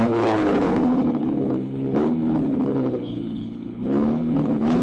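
Mitsubishi Cedia with a modified muffler and exhaust, its engine revved hard three times: a sharp rev at the start, a second around two seconds in, and a third climbing near the end, falling back between revs.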